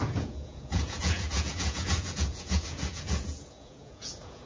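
Tomato being grated on a stainless steel box grater: quick, repeated rasping strokes that stop about three and a half seconds in, with one more stroke near the end.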